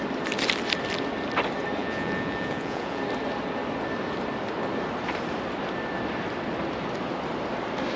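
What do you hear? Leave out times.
Steady outdoor city background noise: an even rumble with a faint high thin tone that comes and goes. A few sharp clicks are scattered through it.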